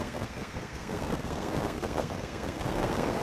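Wind buffeting a phone's microphone: a loud rumbling noise that rises and falls in gusts.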